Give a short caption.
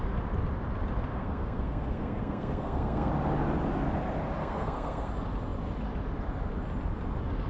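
Road traffic passing on the adjacent dual carriageway, heard from a moving bicycle with steady wind rumble on the microphone.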